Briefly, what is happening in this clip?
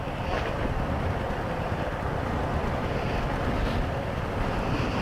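Steady rushing wind noise on a helmet camera's microphone as the scooter moves slowly.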